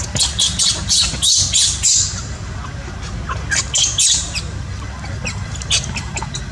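Newborn baby monkey screeching in short, high-pitched squeals: about seven in quick succession, then three more, then a few fainter ones. These are distress cries while another monkey grabs and pulls at it.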